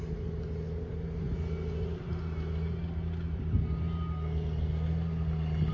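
A vehicle engine runs at a steady low drone. From about halfway through, a reversing alarm beeps about three times with a single high tone.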